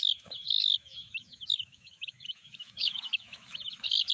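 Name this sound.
chick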